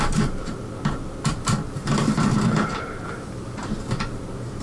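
Scattered light clicks and taps of a hand screwdriver working screws out of an Amstrad PCW 9256's plastic case, with a soft rustle of cables being handled about halfway through; quieter toward the end.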